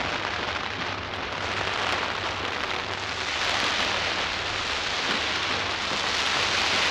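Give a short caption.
New Year's fireworks fired from a skyscraper, heard at close range.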